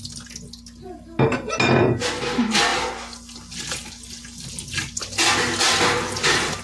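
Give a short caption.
Washing dishes at a stainless steel sink: dishes and cutlery clink and knock as they are scrubbed.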